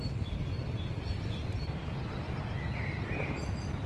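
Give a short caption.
Birds chirping now and then over steady outdoor background noise.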